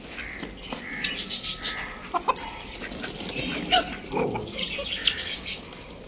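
A mixed flock of domestic birds (pigeons, ducks, guinea fowl and chickens) feeding on the ground, with scattered short calls and chirps coming in bunches.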